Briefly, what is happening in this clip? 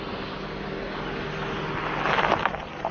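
Car driving slowly over a bumpy, rutted dirt road.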